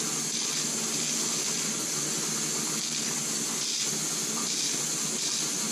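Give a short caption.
Dovo 6/8 straight razor scraping through lathered beard stubble in about eight short strokes with brief pauses between them, over a steady low hum.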